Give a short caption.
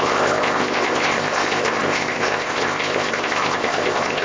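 Large audience applauding steadily, the clapping holding an even level throughout.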